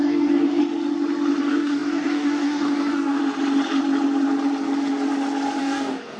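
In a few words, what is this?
steam train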